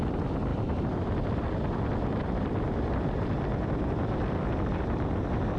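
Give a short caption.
Steady wind noise rushing and buffeting over the microphone of a camera on a moving motorbike, with road and engine noise mixed in underneath.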